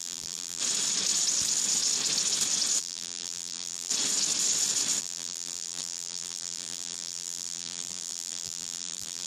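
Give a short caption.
Submerged arc welding in progress: a steady, loud hiss from the welding head running along the flux-covered seam, with light crackling.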